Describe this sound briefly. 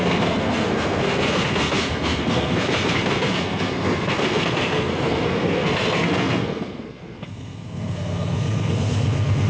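A freight train rolling past, its wheels clattering over the rail joints.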